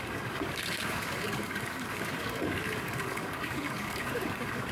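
Water pouring from a pipe spout into a shallow concrete pool, a steady splashing, with one short louder splash about a second in.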